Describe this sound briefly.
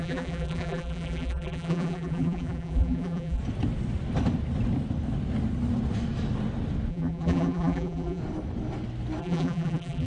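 Reverchon spinning coaster car being hauled up the chain lift hill: the lift chain and drive run with a steady mechanical rumble and clatter.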